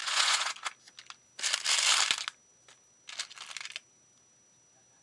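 Rustling, crinkling handling noise from a hand working among plastic bead boxes, in three bursts within the first four seconds.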